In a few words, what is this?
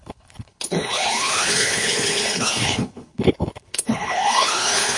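ride-on car motor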